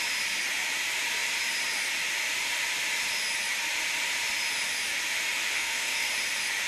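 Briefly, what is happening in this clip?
MODERN corded electric drill, clamped on its side as a bench drill, running steadily at full speed while holes are bored through a thin wooden strip.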